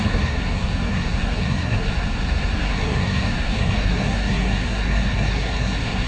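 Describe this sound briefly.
1962 Volkswagen Beetle's air-cooled flat-four engine running steadily under way, heard from inside the cabin along with road noise.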